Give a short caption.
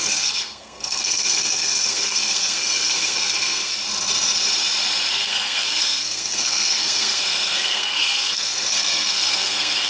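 Wood lathe spinning an epoxy resin blank loaded with iron shavings while a carbide turning tool cuts it, throwing off ribbons of resin shavings. A motor hum runs underneath.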